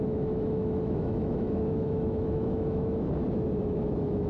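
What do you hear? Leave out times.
Yamaha R6 sport bike's inline-four engine running at high revs at speed, under heavy wind rush on the microphone.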